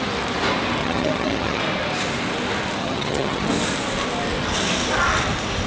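Cubes of beef sizzling steadily on a wire grill over a charcoal brazier.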